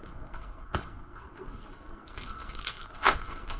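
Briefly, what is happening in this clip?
Foil wrapper of a Bowman Draft baseball card pack crinkling and tearing open, with a few sharp snaps as the cards are handled.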